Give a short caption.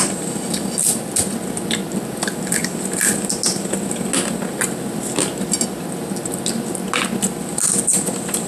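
Boiled blue crab shells being cracked and picked apart by hand: irregular sharp cracks and clicks, a few louder snaps among many small ones.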